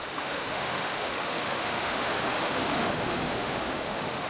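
Sea surf washing in among boulders and breaking on the sand, a steady rush of water that swells to a peak about three seconds in and then eases off.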